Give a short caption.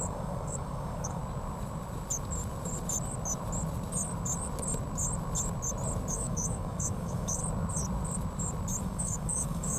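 Blue tit nestlings begging in the nest box.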